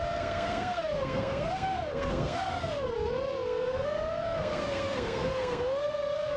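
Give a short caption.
Racing quadcopter's four Cobra 2206 2100KV brushless motors and props whining in flight, heard from a camera on the quad. The pitch rises and falls constantly with the throttle.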